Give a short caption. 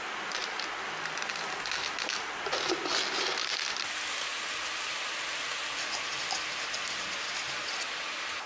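Metal rod stirring and scraping molten brass in a crucible, making scattered light clinks over a steady hiss and crackle.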